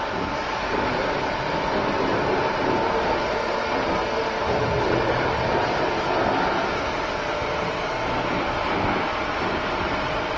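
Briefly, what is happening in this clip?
Oxy-fuel cutting torches hissing steadily as they cut through the steel supports holding a ship's hull on the slipway, the stage that frees the hull for launching.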